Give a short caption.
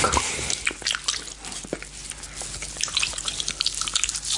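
Close-up wet mouth sounds of licking and biting a giant gummy candy: a dense run of wet smacks and sticky clicks.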